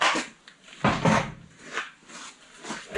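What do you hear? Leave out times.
Cordless impact wrench spinning off wheel lug nuts.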